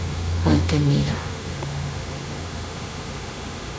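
A woman speaking a few soft, low words about a second in, over a steady low hum.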